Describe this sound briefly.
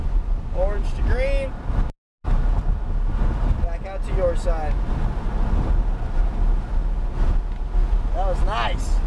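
Lamborghini Huracán LP610-4's 5.2-litre V10 at full throttle, heard from inside the cabin, its note climbing through the gears while wind and road noise build at top speed.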